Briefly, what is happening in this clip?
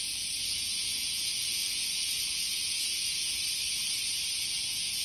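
A loud, steady high hiss that does not change.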